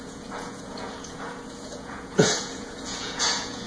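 A golden retriever making one short vocal sound that falls quickly in pitch, like a brief whine or grunt, about two seconds in, with a weaker one about a second later.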